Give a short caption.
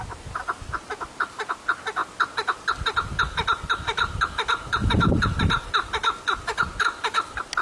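Chukar partridges calling.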